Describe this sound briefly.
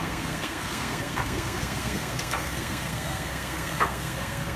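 Small diamond wash plant running: a steady engine drone under a noisy wash of water and gravel, with scattered sharp knocks as stones strike the metal trommel screen and chute.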